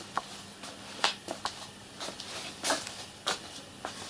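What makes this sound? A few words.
clicks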